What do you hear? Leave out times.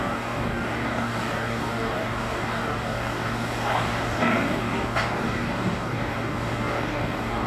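Steady low drone of heavy machinery engines running.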